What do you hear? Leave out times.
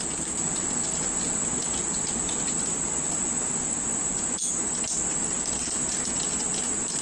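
Small screwdriver clicking and ticking as it unscrews a tiny screw from a dynamic microphone's handle.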